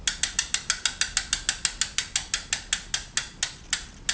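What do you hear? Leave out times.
Hope Pro 2 rear hub freewheeling as the wheel is spun by hand: its freehub pawls click rapidly, and the clicks spread out as the wheel slows. The first spin is recorded through the GoPro's internal mic.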